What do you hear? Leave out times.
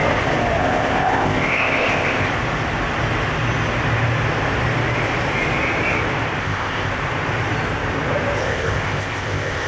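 Aerial cable car gondola in motion, heard from inside the cabin: a steady rumble and hiss.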